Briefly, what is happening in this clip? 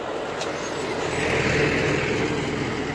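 Heavy eight-wheel dump truck's diesel engine running steadily as the loaded truck reverses.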